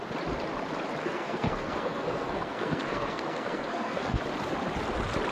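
A brook running higher than normal, a steady rush of flowing water, with a few faint knocks.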